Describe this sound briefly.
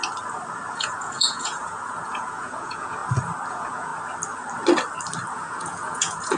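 Close-up hand-eating sounds: saucy rice and stewed meat squished between the fingers, with scattered short wet clicks and mouth smacks from chewing.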